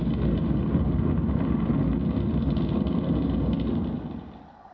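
Space Shuttle launch: the loud, deep, steady rumble of its rocket engines, played over a hall's loudspeakers, dropping away quickly about four seconds in.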